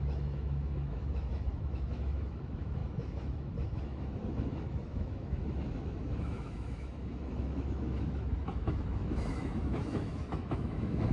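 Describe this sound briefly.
Electric trains running on the station tracks.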